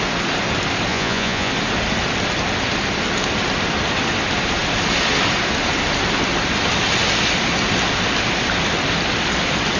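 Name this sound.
rain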